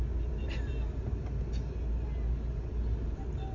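Steady low rumble of a car and street traffic heard from inside a taxi, with a few faint short sounds over it.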